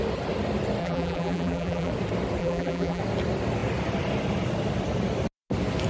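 Steady rumble of a car driving, with road and engine noise and a faint low hum. The sound cuts out for an instant about five and a half seconds in.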